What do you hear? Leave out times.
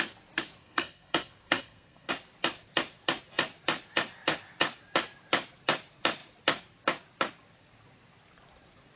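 Hammer blows nailing bamboo slats onto a wooden frame.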